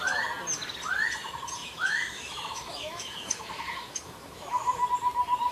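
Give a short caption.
King bird-of-paradise calling: three rising slurred whistles.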